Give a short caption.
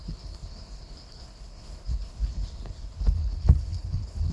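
Steady high-pitched drone of insects calling.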